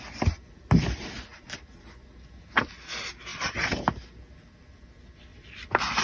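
Paperback picture book being opened and its pages turned by hand: several brief, soft paper rustles and slides.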